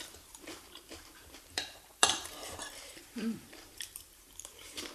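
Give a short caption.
Close-miked chewing of bakso meatballs, mixed with a metal fork and spoon clinking and scraping against a plate in irregular sharp clicks.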